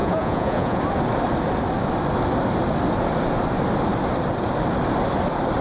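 Steady rushing of river water flowing around rocks.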